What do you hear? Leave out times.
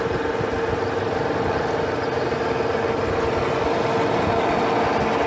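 Metal lathe running while a twist drill bores into a spinning bar of 1018 hot-rolled steel.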